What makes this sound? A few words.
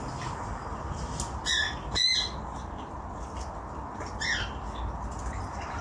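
gull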